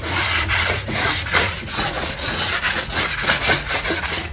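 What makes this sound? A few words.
scraping knife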